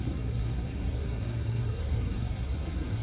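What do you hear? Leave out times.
Steady low rumble of a railway trackside and its city surroundings.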